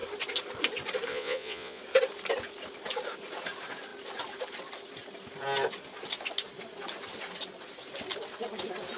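Close-up eating sounds of a person eating fried fish and rice by hand: chewing, wet mouth and finger noises, and many small clicks. A steady faint hum runs underneath, with a brief louder hummed tone about five and a half seconds in.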